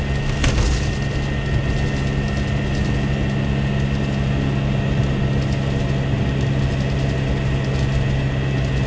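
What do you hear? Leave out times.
Steady hum of a car driving on a snow-covered road, heard from inside the cabin: engine drone and tyre noise.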